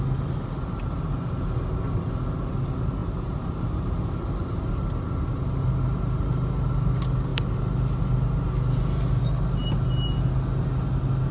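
Steady low drone of a car on the move: engine and road noise heard from inside the cabin.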